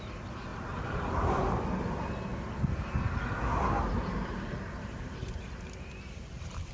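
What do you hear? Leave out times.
Road traffic.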